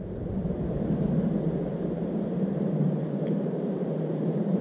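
Wind buffeting the microphone: a steady, low noise with no distinct events.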